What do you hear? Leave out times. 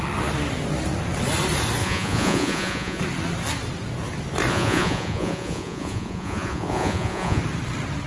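Dirt bikes racing around an arenacross track, their engines revving up and dropping back again and again.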